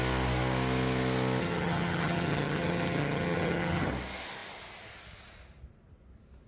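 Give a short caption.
Electric power drill running in four bursts.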